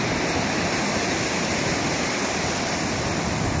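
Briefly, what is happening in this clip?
Ocean surf breaking and washing up a sandy beach in a steady rush.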